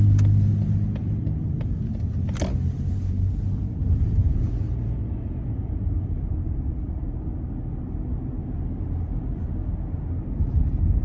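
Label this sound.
car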